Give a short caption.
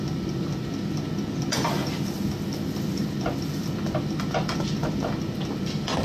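A spatula clicks and knocks against a frying pan as it works eggy bread on the gas hob. There are a few light taps.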